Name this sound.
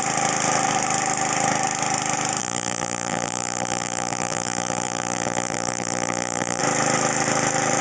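rototiller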